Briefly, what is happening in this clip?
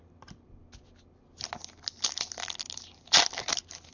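Foil trading-card pack wrapper crinkling and tearing as it is pulled open by hand.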